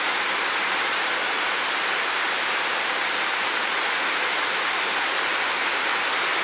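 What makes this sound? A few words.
rain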